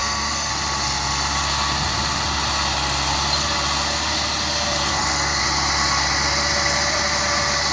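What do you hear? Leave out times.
Massey Ferguson 385 tractor's Perkins four-cylinder diesel engine running under load while driving a rotavator through the soil.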